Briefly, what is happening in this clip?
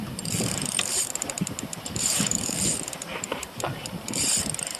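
Fixed-spool fishing reel being wound.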